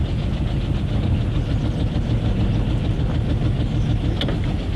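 A small engine running steadily at idle: a low, evenly pulsing rumble, with a single sharp click about four seconds in.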